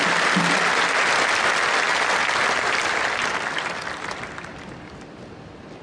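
Large arena audience applauding, the applause dying away over about five seconds. Two short low tones about half a second apart sound under it near the start.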